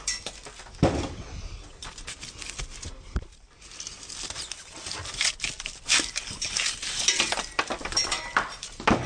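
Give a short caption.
Loose old bricks and crumbling mortar being worked by hand: an irregular run of sharp clinks and knocks of brick on brick, with gritty scraping between them.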